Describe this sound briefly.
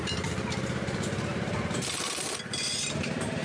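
Pneumatic impact wrench hammering on the shaft nut of a gear in a truck differential housing, in three bursts.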